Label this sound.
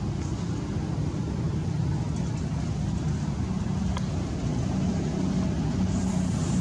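vehicle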